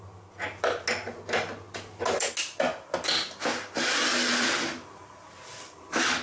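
Quick clicks and knocks of a router bit and router being handled on a wooden bench. About four seconds in comes a noisy whir lasting about a second, then another short knock near the end.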